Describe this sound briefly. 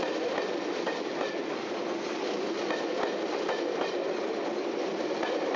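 Class 47 diesel locomotive passing under power.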